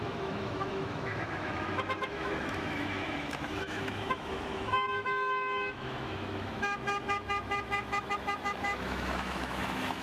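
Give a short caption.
A convoy of cars honking their horns as they drive past.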